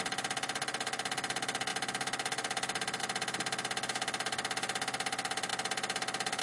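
1951 Willys Jeep's engine idling steadily with an even beat, just after it first fired up following new plugs and plug wires.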